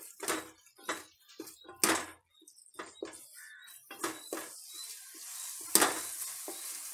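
Wooden spatula stirring and scraping fried onions and tomatoes in a metal pot, with repeated knocks against the pot. A frying sizzle grows louder about halfway through.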